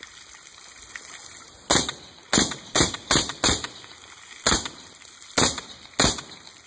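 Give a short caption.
About twenty suppressed shots from a 9mm AR carbine with a 7.5-inch barrel and an ARMTAC Genesis-9 suppressor, firing 147-grain subsonic rounds. Each shot is a sharp report with a short ring. They come one trigger pull at a time at an uneven pace.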